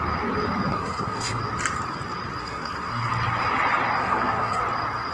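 Steady night-time outdoor background: a low hum and hiss with a thin, steady high tone, and two faint ticks about one and a half seconds in.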